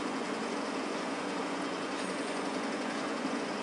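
Steady low hum over a faint, even hiss, unchanging throughout: background room noise with no distinct event.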